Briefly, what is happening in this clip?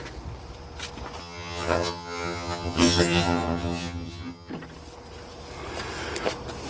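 Clanks and rattles of a starter rope being handled at a cast-iron Kohler engine.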